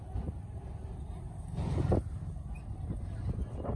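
Busy street noise: motorcycles riding close by over a steady low rumble, with a brief snatch of voices about halfway through.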